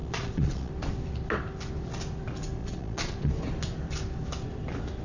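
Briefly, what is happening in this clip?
Trading cards being handled and laid onto stacks on a table: scattered soft taps and clicks of card on card, a few slightly louder, over a faint steady hum.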